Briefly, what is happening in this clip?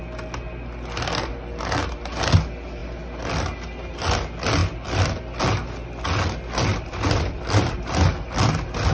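A block of Japanese wood wax (mokuro) rubbed hard back and forth over the woven strips of a wild-grape-vine basket bag.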